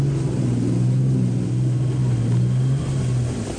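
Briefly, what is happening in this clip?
Nissan GQ Patrol 4WD's engine heard from inside the cab, driven hard off-road.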